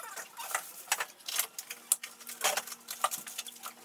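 Groceries being unpacked from a cooler into a refrigerator: a run of light clicks, knocks and clatters as packages and containers are lifted out and set on the fridge shelves. A faint steady hum comes in about halfway through.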